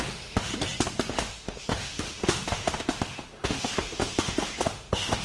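A fast flurry of punches landing on leather boxing focus mitts: a quick, uneven string of sharp slaps, several a second.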